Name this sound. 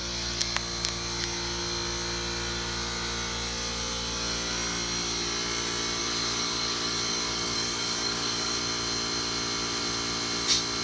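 motor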